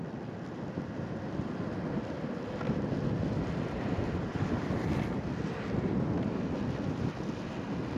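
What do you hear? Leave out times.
Longboard urethane wheels rolling fast over asphalt, a steady roar mixed with heavy wind buffeting the microphone.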